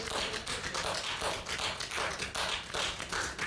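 Several people's hands tapping quickly and unevenly on a wooden floor, a dense run of overlapping light taps several times a second.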